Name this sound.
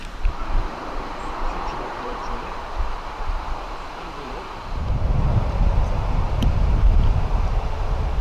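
mug clink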